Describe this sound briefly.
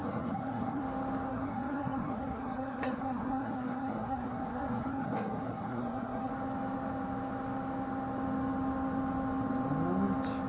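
Cheap Chinese-made MIG welder giving a steady electrical hum with no arc crackle.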